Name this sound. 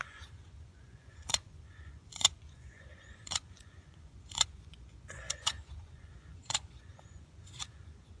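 knife carving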